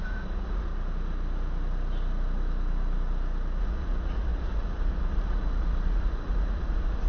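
Engine of a Heuliez GX 127 city bus idling steadily, heard close behind the rear engine compartment with a deep, even rumble.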